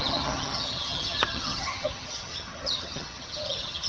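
Birds chirping faintly in short scattered calls over outdoor background noise. A single sharp click comes about one and a half seconds in, and a low rumble comes near the end.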